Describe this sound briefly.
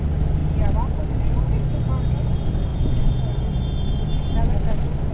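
Steady low drone of a moving road vehicle's engine and road noise.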